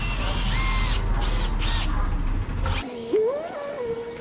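Cordless drill driving a screw into lumber: the motor whines up to speed and holds, then runs in two short bursts that cut off abruptly. About three seconds in it stops, leaving a fainter wavering tone that settles into a steady hum.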